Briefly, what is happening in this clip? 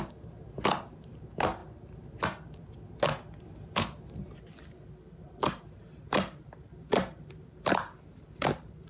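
Thick cream-cheese-texture slime mixed with Daiso clay being pressed and poked on a tabletop, giving sharp popping clicks.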